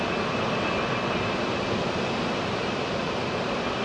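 Antonov An-124-100M's four D-18T turbofan engines running as the freighter rolls along the runway after landing: a steady rushing jet noise with a thin high whine over it.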